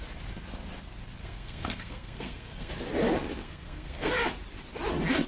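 Backpack pocket zipper being pulled shut in a few short pulls, mostly in the second half, over handling noise from the bag.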